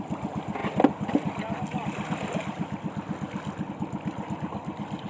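Engine of a motorized outrigger boat running with a steady, rapid putter as it tows a small canoe by rope. A brief knock or exclamation comes about a second in.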